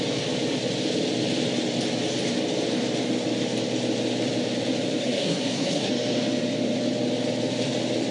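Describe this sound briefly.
Genie screw-drive garage door opener raising the sectional door.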